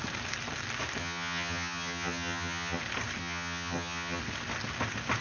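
Saltfish, shrimp, okra and broccoli sizzling in a frying pan on a hot electric stove: a steady sizzle with many small crackles and pops.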